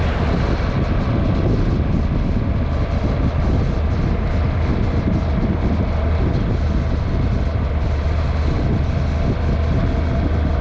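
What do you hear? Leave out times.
A vehicle driving at a steady speed.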